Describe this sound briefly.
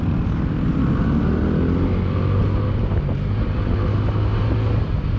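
Motorcycle engine running under way, its revs rising and falling through the gears, with wind noise on the microphone.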